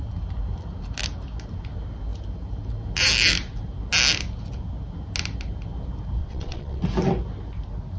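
Nylon zip tie being pulled tight around a Bowden tube and a braided wiring sleeve: four short ratcheting rasps over a few seconds, with light handling rustle.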